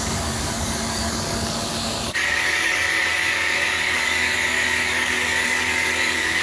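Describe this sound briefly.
Pressure washer running, its spray rinsing a tire in a steady hiss with a low motor hum beneath.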